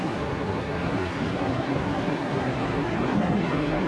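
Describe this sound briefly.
Ocean surf breaking against a rocky shore and washing through the channels between the rocks.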